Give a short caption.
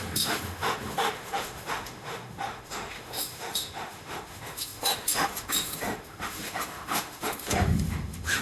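A dog panting while it paws and scrabbles at a tennis ball wedged under a metal fuel tank, with many short scrapes and knocks throughout.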